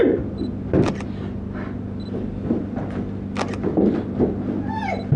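Irregular thumps and knocks on a wooden stage as a performer moves off behind folding screens, about five in all and spread unevenly, over a steady low hum.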